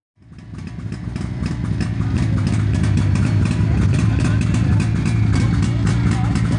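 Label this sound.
fire pump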